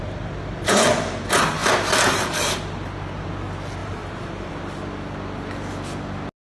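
Cordless driver run in about four short, loud bursts as it backs out fasteners on the Jeep Wrangler JK's front body panels, over a steady shop hum.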